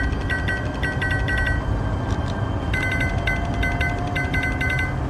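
Smartphone ringtone for an incoming call: a quick repeating figure of short high notes, played in two bursts with a pause of about a second between them, over a steady low rumble.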